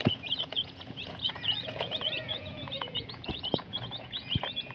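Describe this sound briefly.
A flock of young chicks peeping rapidly and continuously, high-pitched, with scattered sharp pecking clicks as they feed from a plastic feeder.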